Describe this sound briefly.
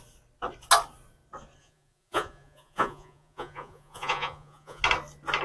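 Someone climbing a fiberglass stepladder with metal steps: a string of irregular clunks and taps as shoes land on the steps and the ladder shifts under the weight.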